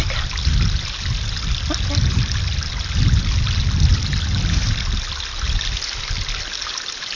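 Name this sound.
wind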